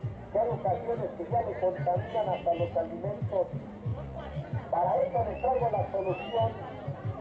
Centro, Ciudad de México, D.F., Mexico - Lice Medication
Street vendor selling lice medication